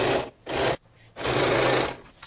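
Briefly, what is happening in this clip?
Domestic electric sewing machine stitching through a layered quilted patchwork mat in short stop-start runs.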